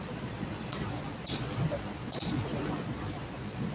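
A few sharp, short clicks over a quiet room: a faint one about a second in, a louder single click about one and a half seconds in, then a quick double click just after two seconds.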